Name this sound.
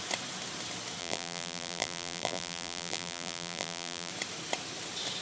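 ticking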